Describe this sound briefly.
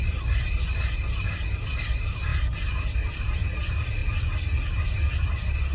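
A vise's moving jaw being rubbed back and forth by hand on a wet abrasive sheet, a continuous gritty scrubbing as the jaw face is flattened.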